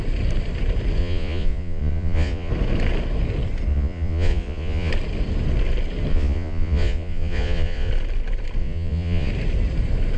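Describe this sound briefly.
Downhill mountain bike running fast on a gravel trail: wind buffets the action camera's microphone over the rumble of the tyres on loose gravel. Frequent knocks and rattles come from the bike as it goes over bumps.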